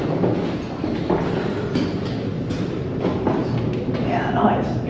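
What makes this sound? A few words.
footsteps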